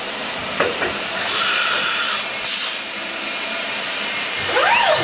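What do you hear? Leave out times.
CNC aluminium profile machining centre running with a steady whirring noise.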